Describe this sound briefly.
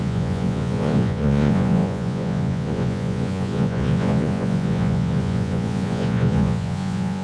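Bobcat 751 skid-steer loader's diesel engine running at working speed while the machine drives and works its bucket. The engine note sags and recovers several times as the load on it changes.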